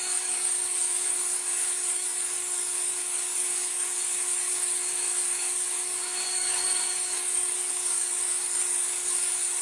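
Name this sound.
belt sharpener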